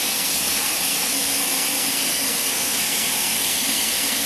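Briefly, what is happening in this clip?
Pressure washer running with a flat surface cleaner on wet block paving: a steady, loud hiss of high-pressure water jets under the hood, over a steady mechanical hum.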